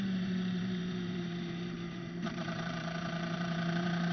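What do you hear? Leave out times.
Radical SR3's motorcycle-derived four-cylinder engine running hard on track.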